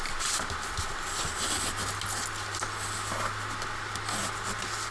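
A scoring tool scraping along thick paper on a scoring board, with a few light clicks and a sharper tap near the end.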